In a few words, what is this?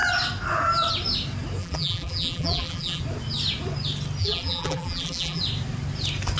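rooster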